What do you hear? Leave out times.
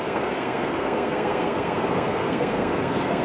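Electric train running on the line, a steady rolling rumble.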